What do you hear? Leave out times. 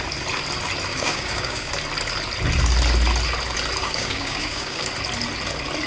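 Small tabletop waterfall fountain running: a thin stream of water falling and trickling into its basin, steady and quiet.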